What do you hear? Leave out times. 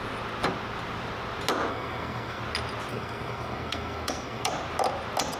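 Hammer tapping metal on metal, working a sheared planet-gear pin out of an MG overdrive planet carrier.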